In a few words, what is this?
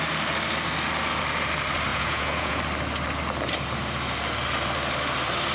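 diesel engine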